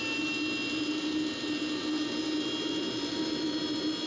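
RC model turbojet engine of about 70 lb thrust running steadily: a loud, even roar with a high turbine whine that creeps slightly upward in pitch.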